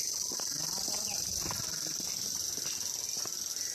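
A steady, high-pitched drone of insects in the trees, with faint distant voices beneath it.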